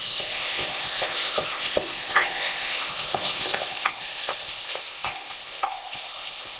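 Food frying in a pan, a steady sizzle, with a utensil stirring and clicking against the pan at irregular intervals.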